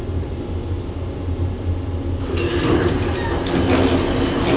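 An old 1974 KONE traction elevator car hums steadily as it rides. About two and a half seconds in, its doors slide open with a rattle of clicks, letting in outside noise.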